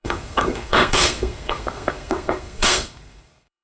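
Handling noise: a series of light clicks and knocks, the loudest about a second in and just before three seconds, then the sound cuts off suddenly.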